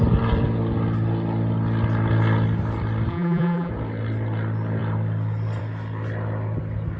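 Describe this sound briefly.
Cessna 210M Centurion's six-cylinder Continental piston engine and propeller droning as the plane flies overhead.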